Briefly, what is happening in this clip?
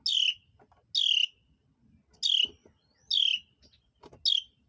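Carolina wren calls at the nest.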